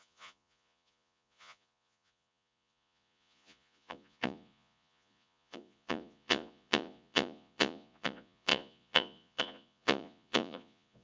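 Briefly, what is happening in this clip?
Hammer blows on the steel front end of a Volvo BM 430T tractor: a couple of strikes.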